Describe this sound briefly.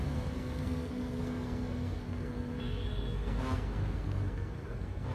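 A motor vehicle passing by.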